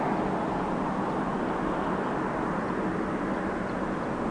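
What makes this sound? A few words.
jet airliner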